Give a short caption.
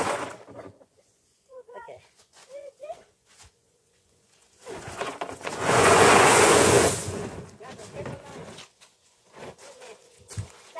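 Gravel poured out of a tall plastic bin onto a tarp.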